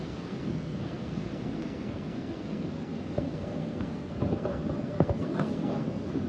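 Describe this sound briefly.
Steady outdoor ambience, an even hiss and low rumble with no clear single source.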